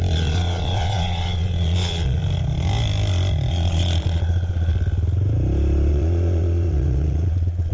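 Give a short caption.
Single-cylinder sport quad engine running hard under the rider, its pitch rising and falling as the throttle is worked.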